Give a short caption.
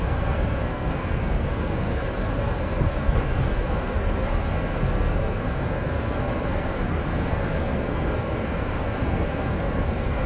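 Steady cockpit noise of a Boeing 737-800 taxiing slowly, its CFM56-7B engines at idle, with a low rumble and faint steady high tones.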